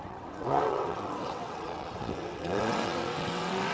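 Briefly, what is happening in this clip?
Classic Porsche 911 rally car's air-cooled flat-six engine revving hard through a gravel corner and accelerating away, its pitch climbing through the gears.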